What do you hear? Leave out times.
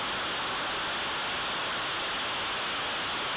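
Rocket motor firing on a thrust stand: a loud, steady rushing hiss that holds unbroken throughout.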